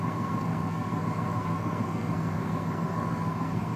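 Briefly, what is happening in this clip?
1994 Chevy S10 ZR2's 4.3-litre throttle-body-injected V6 idling steadily, an even low hum with a steady high tone running over it.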